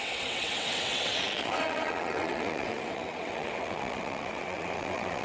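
An electric locomotive hauling a delivery of new subway cars passes close by, its wheels running over the rails. A short horn blast sounds about one and a half seconds in.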